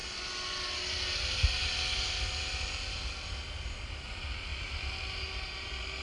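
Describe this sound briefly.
T-Rex 450 electric RC helicopter flying.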